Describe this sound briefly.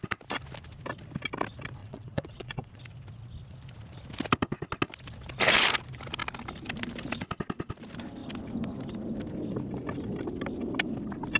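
Steel pry bar working the track frame of a Caterpillar 287C compact track loader loose on its axle: runs of quick metallic clicks and knocks.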